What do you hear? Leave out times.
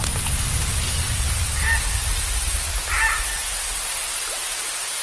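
A low rumble fading out gradually under a steady high hiss.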